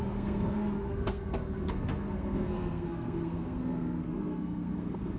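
Car engines running at a steady highway cruise, heard from inside a car. Several sharp cracks come in the first half, which are backfire pops from a Lamborghini Huracán's exhaust.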